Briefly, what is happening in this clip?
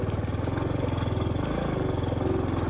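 Motorcycle engine running steadily as the bike is ridden over a rough, rocky dirt track.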